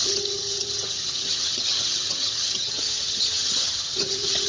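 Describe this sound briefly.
Chopped onions sizzling in hot mustard oil in a kadai while being stirred, the spatula scraping and ticking against the pan.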